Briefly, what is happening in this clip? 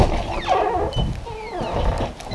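A door opening onto a wooden deck.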